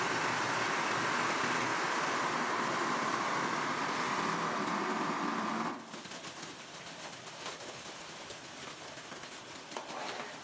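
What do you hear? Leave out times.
Two automatic wall-plastering machines working, their motors making a loud, steady mechanical noise as the carriages climb the masts.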